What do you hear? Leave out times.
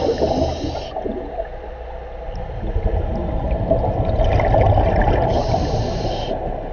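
Scuba diver breathing through a regulator underwater.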